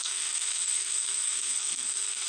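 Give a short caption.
Striploin steak and grilling cheese sizzling in a cast-iron skillet, a steady fine hiss.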